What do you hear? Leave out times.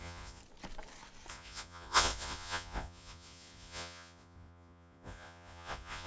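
Wrappers of trading card packs crinkling and tearing as the packs are ripped open by hand, with irregular crackles.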